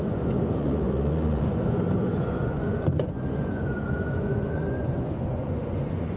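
Motorhome engine running steadily as the vehicle pulls away and rolls forward at low speed, heard from inside the cab. There is a single click about three seconds in, and a faint thin wavering tone in the middle.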